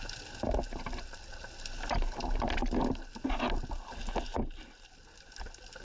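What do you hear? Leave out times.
Underwater sound through an action camera's housing.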